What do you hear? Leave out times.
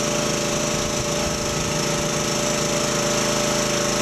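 Small gasoline engine of a towable boom lift running steadily, driving the hydraulics as the upper boom is lowered toward its stowed position.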